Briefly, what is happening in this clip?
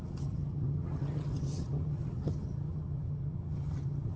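A steady low rumble.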